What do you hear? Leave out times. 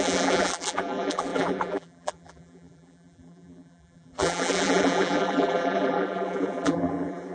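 Gunshots.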